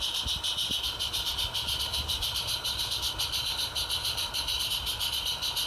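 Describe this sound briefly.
Roundhouse Davenport live-steam model locomotive running.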